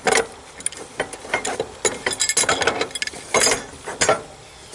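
Fabric tool bag being packed and zipped shut: rustling fabric, light clinks of metal gear shifting inside, and several short zipper rasps.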